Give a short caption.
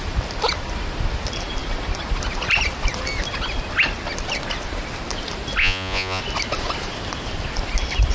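Parrots calling, Australian cockatoos and lorikeets: scattered short, high chirps throughout, with a few louder, harsher calls and some sharp clicks.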